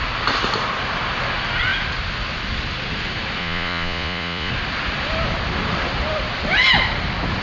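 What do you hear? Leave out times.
Wind rumbling on the microphone of a camera carried on a moving bicycle, with faint distant voices.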